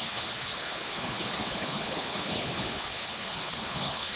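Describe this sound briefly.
Airbus AS355N twin-turbine helicopter running on the ground: a steady high turbine whine.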